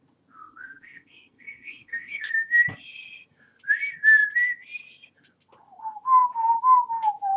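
A man whistling a short tune in clear single notes, pitched high in the first half and dropping lower in the second half. A single sharp knock sounds about two and a half seconds in.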